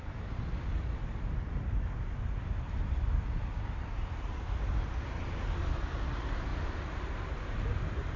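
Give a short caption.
Road traffic heard from a moving bicycle on an asphalt bike path.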